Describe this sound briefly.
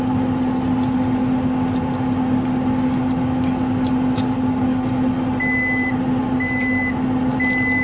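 Panasonic induction cooktop with its built-in grill running, giving a steady electrical hum.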